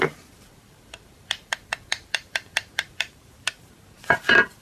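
Small hammer tapping a cast apron plane to set its blade. A run of about nine light, evenly spaced clicks is followed near the end by two louder knocks.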